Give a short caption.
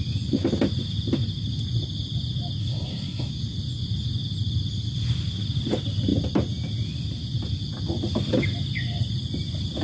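Steady high-pitched chirring of insects, with a low steady rumble underneath. A few short knocks and clicks sound here and there.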